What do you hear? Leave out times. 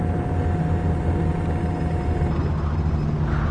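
Helicopter in flight: a steady low drone from the rotor and engines.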